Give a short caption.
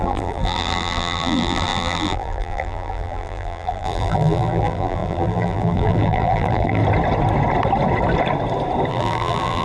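Scuba diver breathing through a regulator, heard underwater: short hissing inhalations that start and stop sharply, with bubbling exhalations between them.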